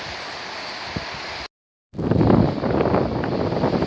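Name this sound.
wind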